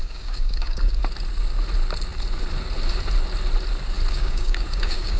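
Wind buffeting the microphone of a helmet camera on a mountain bike riding fast downhill, a steady low rumble, with scattered clicks and knocks from the bike rattling over the dirt trail.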